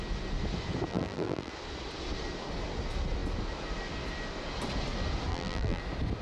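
Airbus A380 on final approach, its four turbofan engines making a steady, deep rumble with a faint high whine above it.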